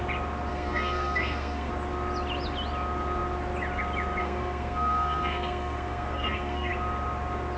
Sound effects > Other mechanisms, engines, machines
A Spring Day With Machinery and Birds In A Residential Neighborhood-001
This is part 1 of a 3 part field recording taken one spring day in the neighborhood. This first half features an outdoor machine of some sort when they working on the sewage lines and trees.
noise, road-work, outdoor-work, machine, outdoor-machinery, machinery, machine-noise, machines